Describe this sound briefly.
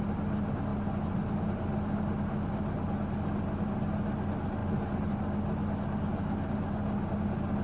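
The diesel engine of a 2005 Isuzu Erga PJ-LV234N1 city bus idling at a steady, unchanging pitch, heard from inside the passenger cabin.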